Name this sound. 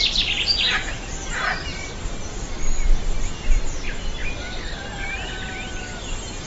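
bird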